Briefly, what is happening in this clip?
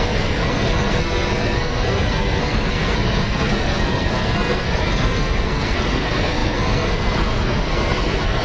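Steady rumble and rush of tyre and wind noise from a vehicle travelling at highway speed, heard from inside it.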